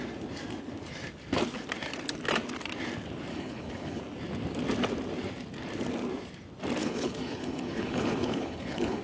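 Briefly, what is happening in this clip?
Mountain bike rolling fast down a dusty dirt trail: a steady rush of tyre and trail noise with scattered rattles and clicks from the bike.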